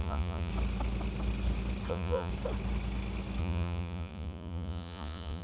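Fishing boat's engine running under way: a steady low drone with a hum over it, against the rush of the wake.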